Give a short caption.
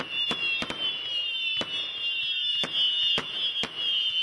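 Brothers Pyrotechnics Grand Slam firework firing.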